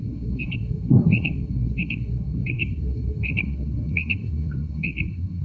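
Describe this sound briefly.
Female quail calling.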